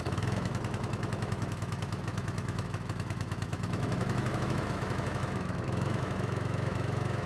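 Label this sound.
snowblower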